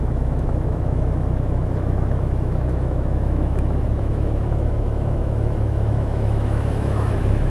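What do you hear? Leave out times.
Motor scooter's engine running steadily during riding, with a low steady rumble of wind and road noise on the microphone.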